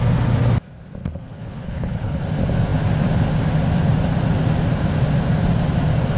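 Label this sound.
furnace blower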